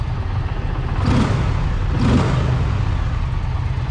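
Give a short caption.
Indian Challenger's PowerPlus liquid-cooled V-twin idling steadily.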